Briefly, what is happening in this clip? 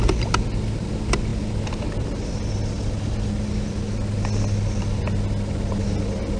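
Small boat motor running with a steady hum that shifts slightly in pitch a few times, with a few light knocks.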